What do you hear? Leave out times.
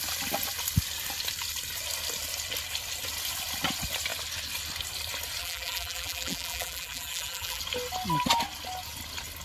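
Marinated chicken lollipops deep-frying in hot oil: a steady sizzle with many small crackles and pops.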